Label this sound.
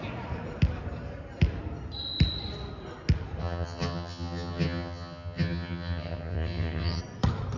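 volleyball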